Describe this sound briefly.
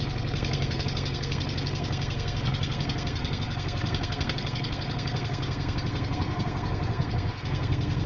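Fishing boat's engine running steadily with a rapid, even beat, along with water splashing against the hull.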